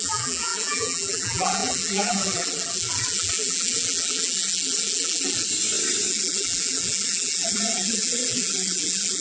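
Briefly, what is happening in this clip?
Egg and potato curry simmering in an aluminium pot on a gas stove: a steady hiss with soft irregular bubbling.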